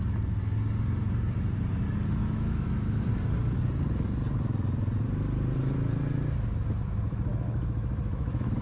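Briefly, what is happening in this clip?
ATV engine running steadily under load on a rutted dirt trail, heard up close from on board.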